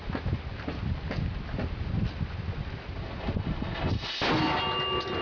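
Burning fuse crackling and sputtering for nearly five seconds, then the golf ball cannon fires with one very loud blast, followed by a steady ringing tone. The blast is an overloaded proof-test charge of 1320 grains of Unique powder that blew the breech plug out of the cannon.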